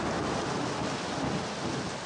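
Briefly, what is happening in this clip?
Thunderstorm.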